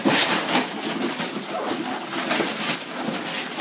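Wrapping paper being torn and crumpled as several children unwrap presents at once, in quick irregular rips and rustles, busiest in the first second.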